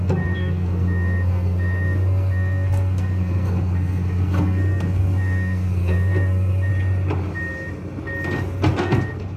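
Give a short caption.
Komatsu PC210 excavator's diesel engine running steadily under digging load, with its warning alarm beeping over and over.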